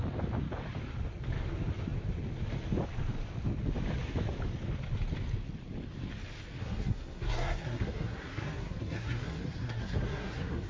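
Wind buffeting a mountain bike rider's action-camera microphone on a fast descent, with the tyres rolling over a dirt and gravel trail and the bike knocking and rattling over bumps.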